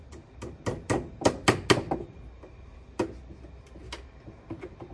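Hammer tapping tacks through a sash cord into the side of a wooden window sash: a quick run of sharp taps, loudest in the first couple of seconds, then a few lighter, sparser ones.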